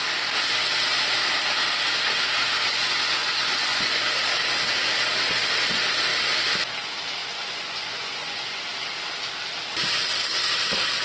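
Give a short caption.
Julienned potatoes frying in oil in a pan.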